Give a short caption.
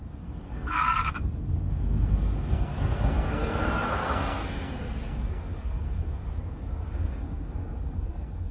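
Steady low road rumble inside a moving passenger van.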